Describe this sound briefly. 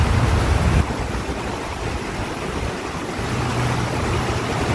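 Steady rush of a fast, shallow river running over rocks in rapids.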